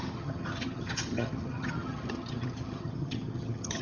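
Pineberries being bitten into and chewed: faint, soft mouth clicks a few times over a steady low hum.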